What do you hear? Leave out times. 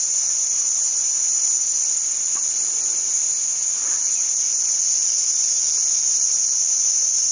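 Steady, high-pitched trilling of a chorus of singing insects such as crickets, unbroken throughout.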